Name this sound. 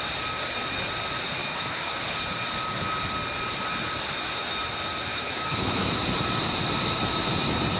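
jet engine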